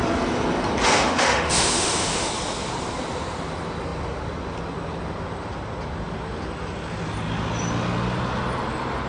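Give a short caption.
City street traffic.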